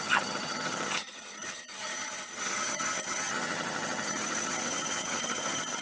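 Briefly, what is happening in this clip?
Wood lathe running while a turning tool cuts the spinning cedar-and-epoxy-resin bowl blank, a steady hiss of cutting over the motor's whine.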